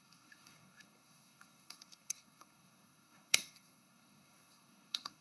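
Wrist-pin circlips being worked into the grooves of a Yamaha two-stroke jet ski piston with a pick tool, giving a few light clicks. There is one sharp click a little past halfway and a quick pair near the end.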